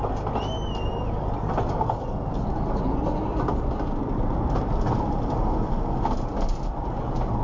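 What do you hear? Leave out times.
Small park train running along its track, heard from inside an open carriage: a steady rumble and rattle with a low hum underneath.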